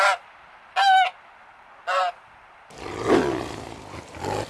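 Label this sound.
animal calls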